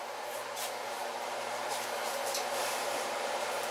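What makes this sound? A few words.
fan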